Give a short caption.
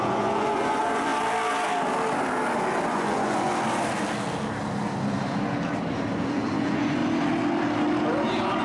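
A field of Pro Stock race cars' V8 engines running hard around the oval.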